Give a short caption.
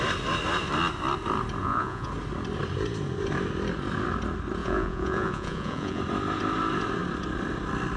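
Dirt bike engine running as it is ridden along a rough off-road trail, its pitch rising and falling with the throttle, with rattling from the bike over the rough ground.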